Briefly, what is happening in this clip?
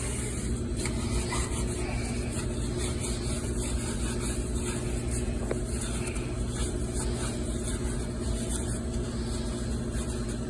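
Steady low mechanical hum with several steady tones, from kitchen equipment such as a ventilation fan or refrigeration unit running, under the faint rubbing of a scrub pad on stainless steel.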